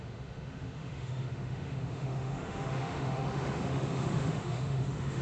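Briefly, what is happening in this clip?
Twin Pratt & Whitney Canada PW127 turboprops of an ATR 42-600 at take-off power during the take-off roll.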